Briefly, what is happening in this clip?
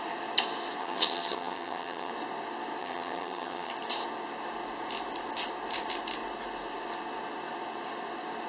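White nylon cable tie worked by hand: a few scattered soft clicks.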